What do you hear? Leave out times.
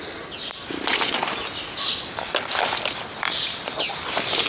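Fishing tackle handled up close: irregular sharp clicks and light metallic clinks from spinnerbaits and a clear plastic lure box.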